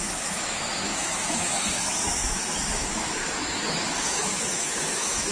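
Steady high-pitched hiss of tropical forest ambience along the trail, swelling and easing slightly every couple of seconds.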